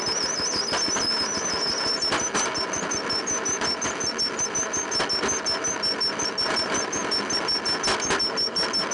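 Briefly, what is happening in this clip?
Rail patrol motor car running along the track: its engine and steel wheels on the rails make a loud, continuous mechanical noise.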